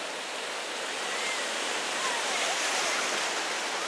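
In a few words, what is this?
ocean surf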